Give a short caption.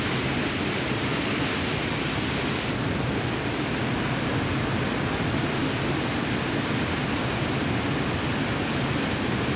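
Mountain river rapids: white water rushing over and around boulders, a loud, steady, even rush of water.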